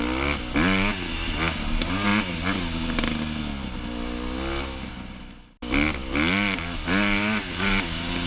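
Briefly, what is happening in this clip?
Honda CRF150 dirt bike's single-cylinder four-stroke engine revving up and down repeatedly as it is ridden hard through the gears, the pitch rising and falling again and again.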